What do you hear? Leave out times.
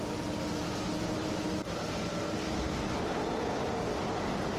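Station machinery of a 1979 Montaz Mautino six-seat detachable gondola running: the tyre conveyor wheels, rails and bullwheel carry cabins through the station with a loud, steady mechanical running noise and a humming tone.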